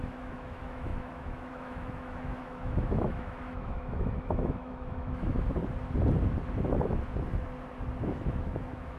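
Wind buffeting the microphone in gusts, with a faint steady hum underneath.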